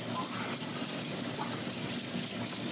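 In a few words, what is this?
sanding block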